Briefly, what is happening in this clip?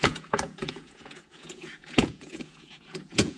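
Plastic and rubber parts of a skid steer's joystick being handled and fitted by hand.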